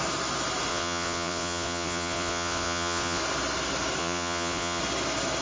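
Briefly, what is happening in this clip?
Baker Model 3650E band sawmill running with a steady mechanical drone.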